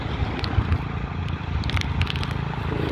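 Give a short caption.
Motorbike engine running while riding, under wind buffeting the microphone, with frequent small clicks and crackles.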